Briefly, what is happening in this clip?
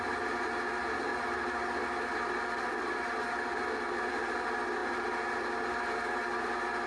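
Film projector running: a steady mechanical whir with constant humming tones and no change in level.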